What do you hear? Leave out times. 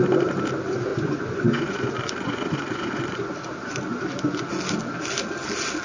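Underwater pool ambience picked up by a submerged camera.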